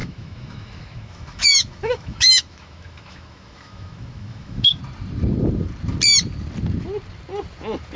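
Sun conure screeching: short, harsh, high-pitched calls a few seconds apart, with two in quick succession near the end.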